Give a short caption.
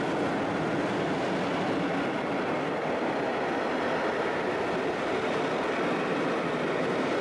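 Freight train of container and tank-container wagons running past at speed: a steady, loud noise of steel wheels on the rails.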